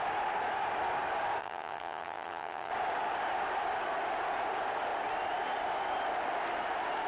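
Large football stadium crowd cheering steadily in celebration of a goal just scored.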